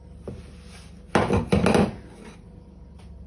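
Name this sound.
bowl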